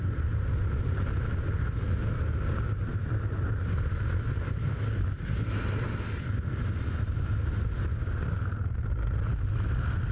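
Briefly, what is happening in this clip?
Freefall wind rushing over a head-mounted action camera: a loud, steady roar with a constant whistle-like tone above it.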